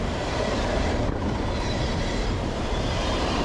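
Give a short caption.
Freight train cars rolling past fast on steel rails: a loud, steady rumble and clatter of wheels. A faint steady high ringing from the wheels runs over it.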